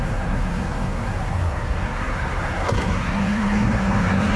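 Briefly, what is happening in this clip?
Distant diesel locomotive engine running, its low hum stepping up and down in pitch as the throttle changes while switching.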